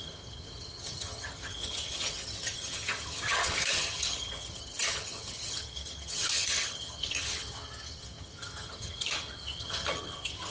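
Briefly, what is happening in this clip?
Rats scrabbling over a wire-mesh cage trap and a tin can: scattered sharp clicks and scratchy taps of claws on metal.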